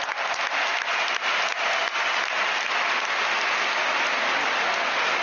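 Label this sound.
crowd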